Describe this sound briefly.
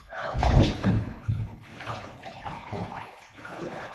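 Bathwater sloshing and splashing as a person lowers himself back into a full tub and moves about: a few short splashes.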